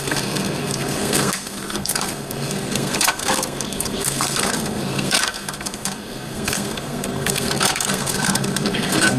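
Irregular clicks and small knocks of plastic toilet-tank parts being handled, as a gloved hand pushes a washer down over the tube of a dual-flush flapper assembly, over a steady low hum.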